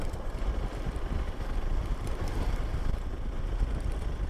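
Steady wind noise on the microphone of a moving vehicle, deep and heavy, with road and engine noise underneath.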